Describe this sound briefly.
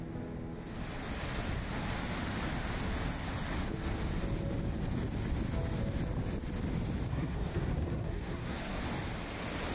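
Water rushing over a dam waterfall.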